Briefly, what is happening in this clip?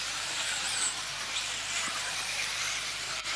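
Several 1/10-scale electric 4WD RC buggies racing on a dirt track: the high whine of their electric motors and drivetrains, rising and falling in pitch as the drivers work the throttle.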